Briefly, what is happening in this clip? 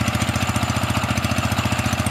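A small engine running steadily with an even, fast pulse, with a few sharp metal clicks from hand tools on the shaft fittings.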